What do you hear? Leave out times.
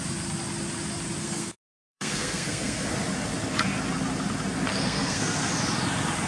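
Steady outdoor background rumble like distant road traffic, with a faint low hum.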